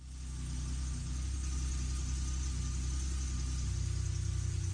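Car engine idling steadily: a low, evenly pulsing rumble that rises quickly out of silence at the start.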